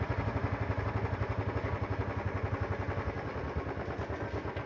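Motorcycle engine running at a steady speed, its firing pulses making an even beat that eases slightly in loudness toward the end.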